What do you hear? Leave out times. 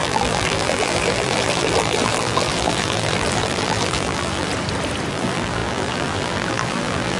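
A small, shallow meadow creek running steadily, a continuous babble of flowing water.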